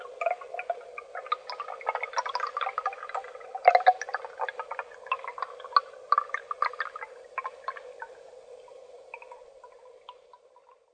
movements of waters on the bottom of the forest's lake
Lithuania, 24 September